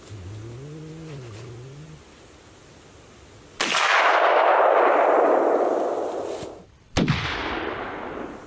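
Two rifle shots from a Marlin .45-70 lever-action, about three and a half seconds apart, each a sharp crack that trails off over a second or more across open ground.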